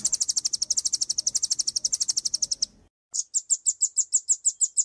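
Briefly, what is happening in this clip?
Recorded songbird calls.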